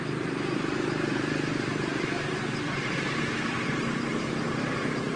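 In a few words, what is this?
insect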